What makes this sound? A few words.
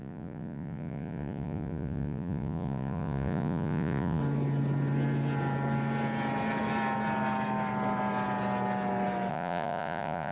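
outboard motor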